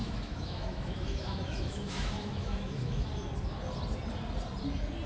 Pernambuco, República Federativa do Brasil - paisagem Escola junto aPraça
h4n 120/120